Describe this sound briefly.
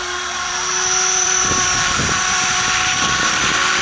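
KDS 550 radio-controlled helicopter flying close by, a steady motor and rotor whine with rotor blade chop.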